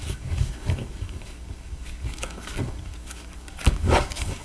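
Handling noise from a Kydex Phlster Floodlight holster: small scrapes, clicks and rustles as its shock cord and washers are pulled back through the loops, with a sharper knock about four seconds in.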